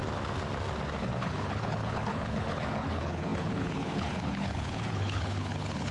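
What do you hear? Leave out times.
Loud motorcycle engines running and revving, with a rapid staccato of firing pulses.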